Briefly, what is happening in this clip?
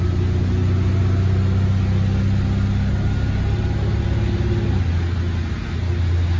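Bus diesel engine worked hard at full throttle after an automatic-gearbox kickdown, a steady loud drone heard from inside the saloon.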